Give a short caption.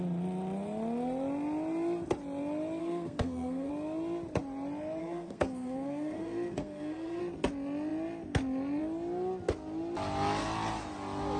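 Car engine held at high revs in a burnout.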